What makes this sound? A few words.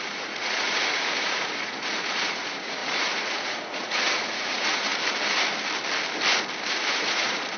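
rain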